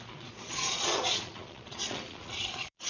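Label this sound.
spatula scraping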